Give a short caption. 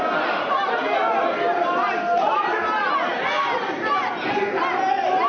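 Crowd of wrestling spectators shouting and talking over one another, many overlapping voices with some drawn-out yells.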